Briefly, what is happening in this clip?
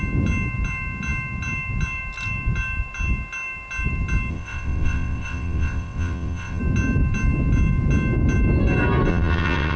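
Diesel-hauled grain train approaching and passing.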